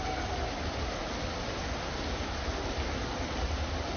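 Heavy rain falling steadily, an even dense hiss, with a low rumble underneath.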